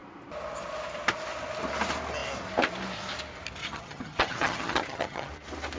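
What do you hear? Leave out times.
Motorhome engine idling.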